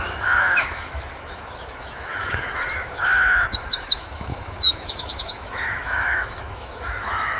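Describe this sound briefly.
Birds calling at dawn: crows cawing again and again, with songbirds chirping and trilling high above them.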